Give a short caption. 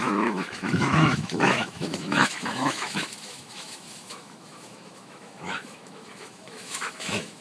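Two dogs play-fighting, a puppy and a larger German Shepherd mix, growling in irregular bursts during the wrestling.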